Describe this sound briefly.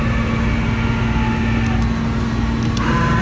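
Mori Seiki MV-40B vertical machining center running with a steady hum and one constant tone.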